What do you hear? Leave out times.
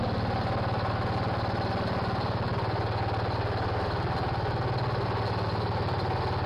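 The engine of a 1969 Allis-Chalmers B212 garden tractor running loud and steady under load, driving a Simplicity snowblower that is throwing snow, with a constant higher hum over the engine note.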